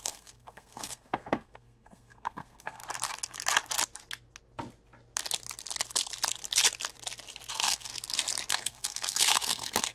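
Hands opening a 2019-20 Upper Deck Ingrain hockey card box: scattered clicks of the cardboard flaps being pulled open, then dense crinkling and tearing from about two and a half seconds in as the foil pack wrapper is torn and peeled off the cards.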